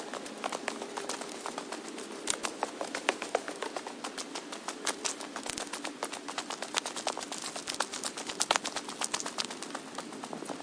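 Footsteps crunching on a gravel and leaf-strewn path, a quick, irregular patter of small clicks.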